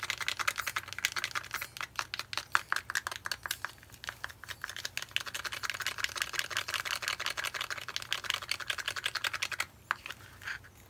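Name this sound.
spray bottle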